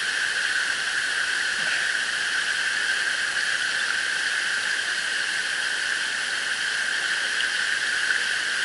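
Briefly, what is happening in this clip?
Shallow stream water running steadily over stones in riffles.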